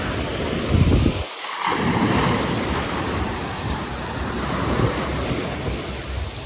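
Small sea waves breaking and washing up over a pebbly shore, the surf rising and falling as each wave comes in, with a brief drop-out about one and a half seconds in.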